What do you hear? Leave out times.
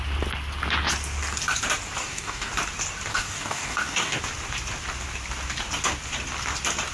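Many light, irregular clicks and pattering from rabbits shuffling, scratching and feeding on the wire-mesh floors of their cages.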